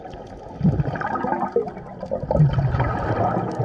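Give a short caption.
Scuba diver breathing through a regulator underwater.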